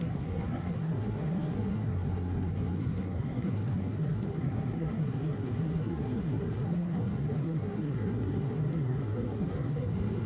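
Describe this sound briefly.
Cabin noise of an Embraer 190 in flight: the steady drone of its GE CF34-10E turbofan engines and the rush of air over the fuselage. A low rumble carries two steady whining tones.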